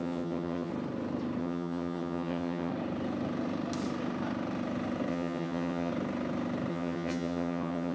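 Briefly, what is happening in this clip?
A steady droning hum over a haze of outdoor background noise, with faint distant voices and a few light clicks.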